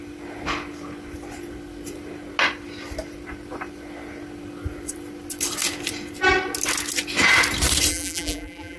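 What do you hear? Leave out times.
Glass jar, glasses and spoon clinking and knocking on a stone counter as ingredients are added to a glass jar.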